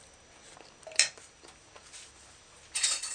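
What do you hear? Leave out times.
Metal fork clinking and scraping on a ceramic dinner plate.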